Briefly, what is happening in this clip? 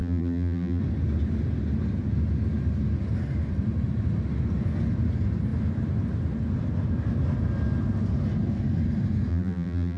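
Freight train's loaded container flatcars rolling past at track side: a steady low rumble of steel wheels on the rails.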